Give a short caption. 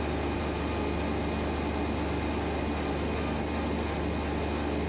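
Kubota B2401 compact tractor's three-cylinder diesel engine revving up under way.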